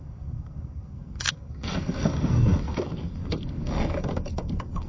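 Water sloshing against a boat hull with wind rumble on the microphone, overlaid by short splashes and handling clicks as a largemouth bass is held at the waterline for release. It grows louder from about two seconds in.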